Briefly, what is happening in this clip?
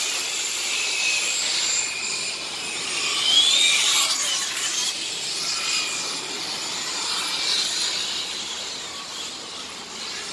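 Several radio-controlled model race trucks lapping an asphalt track, their motors and drivetrains whining high, with the pitch rising and falling as the cars accelerate, brake and pass close by.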